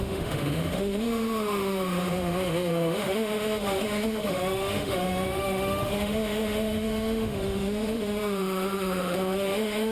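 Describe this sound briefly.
Shifter kart's two-stroke engine at racing speed, its pitch climbing as it accelerates and dropping sharply several times as the driver brakes and shifts down for corners.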